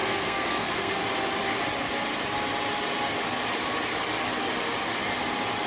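Steady mechanical drone with hiss, the background hum of machinery or ventilation in a large, echoing industrial shed, holding an even level with no distinct knocks.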